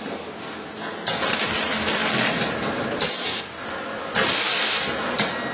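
Compacta automatic film-packaging machine running, clattering steadily, with two sharp hisses of compressed air from its pneumatic actuators. The second hiss is louder and lasts under a second, and a sharp click follows it.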